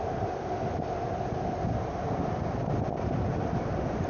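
Wind buffeting the microphone outdoors: a steady low rumble broken by brief gusty pops.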